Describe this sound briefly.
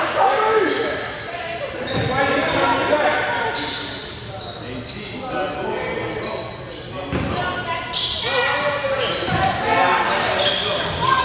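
A basketball being dribbled on a hardwood gym floor, with repeated bounces, under voices from the court and stands, all echoing in a large gymnasium.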